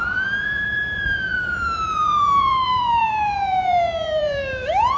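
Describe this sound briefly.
Fire department emergency vehicle's siren on wail.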